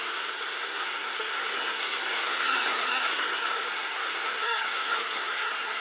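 Freight train of empty stake wagons rolling past, a loud steady rush of wheels on rail with a steady high whine from the wheels.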